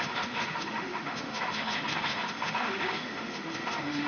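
Chef's knife rapidly chopping leafy herbs on a plastic cutting board: quick, even taps of the blade on the board, about five a second, over a steady mechanical hum.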